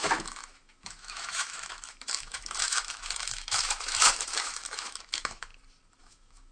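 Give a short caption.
A cardboard trading-card box being torn open and its foil-wrapped card packs crinkling and rustling as they are lifted out and stacked by hand.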